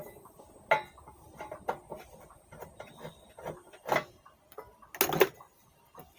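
Irregular metallic clicks and knocks from taking apart a power amplifier's metal chassis with a screwdriver: the side cover over the output transistors' heatsink is unscrewed and lifted off. The loudest knocks come about five seconds in.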